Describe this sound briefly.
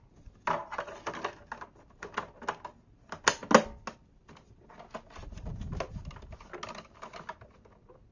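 Hard plastic parts of a mini evaporative air cooler being handled and fitted together: irregular clicks, taps and knocks with some rustling as the honeycomb cooling pad is seated and the housing, fan grille and water tank are put together.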